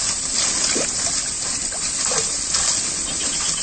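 Steady high-pitched chorus of insects, with a few faint soft ticks.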